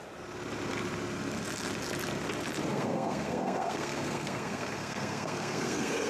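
Toyota HiAce-based camper van with its engine running as it moves off on the snowy campsite, the steady engine sound growing about six seconds in. A few brief knocks and clicks come a couple of seconds in.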